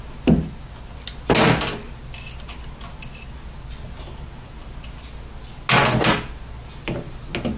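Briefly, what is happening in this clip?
Pliers and small steel pins clinking and clacking on a steel workbench top as the pins are pulled out of a hydraulic bottle jack's pump linkage. The knocks are sharp and irregular, a few loud ones among many faint ticks.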